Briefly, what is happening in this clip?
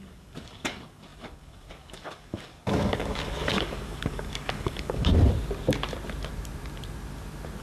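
Irregular knocks and thumps of a wooden shipping crate being handled, set down on a steel table and opened.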